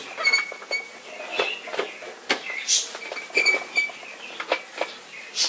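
Steel bars and a gloved hand working at a scooter's front fork as the spring-loaded fork cap is eased out: irregular metal clicks, scrapes and short squeaks.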